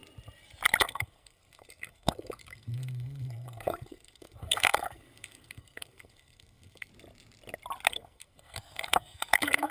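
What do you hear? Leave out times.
Underwater sound heard through a camera housing: water gurgling.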